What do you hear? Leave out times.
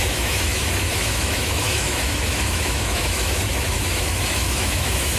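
Long freight train passing close at speed: a fainter rumble of its approach.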